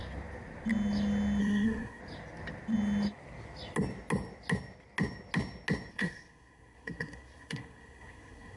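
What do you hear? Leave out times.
Claw hammer driving a nail into a wooden strip.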